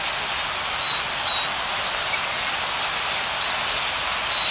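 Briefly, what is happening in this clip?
Nature ambience.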